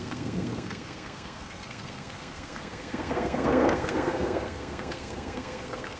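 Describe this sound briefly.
Steady rain with thunder rumbling several times.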